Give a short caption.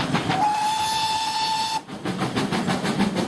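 Steam-hauled train heard from an open carriage window: the steady rumble and rapid clatter of the train on the move.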